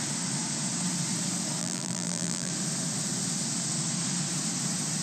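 Steady hiss with a low rumble beneath it, unchanging and without distinct events.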